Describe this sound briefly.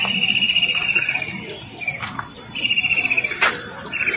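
A songbird calling.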